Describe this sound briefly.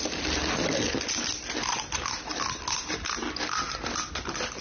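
A spoon clinking and scraping against bowls and plates in quick, irregular taps while panipuri are served and eaten.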